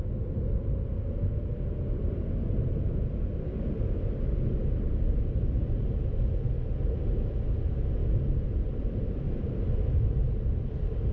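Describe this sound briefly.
A car driving on the road: a steady low rumble of tyre and road noise, with an engine note that drifts up and down in pitch.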